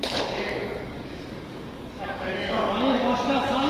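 A football kicked once with a sharp thud about a quarter-second in, echoing in a large covered hall. Faint distant voices of players follow in the second half.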